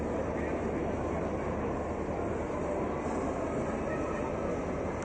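Indoor crowd hubbub: many people talking indistinctly over a steady low background hum.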